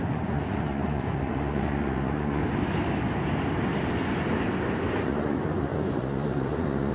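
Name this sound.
train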